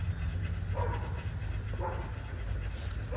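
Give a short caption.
An animal whining in three short calls.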